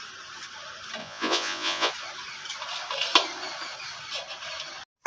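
Butter paper crinkling and crackling as it is laid and pressed flat over a stainless steel plate, with a few light taps. After a brief break near the end, a spatula scrapes through coconut mixture sizzling in a wok.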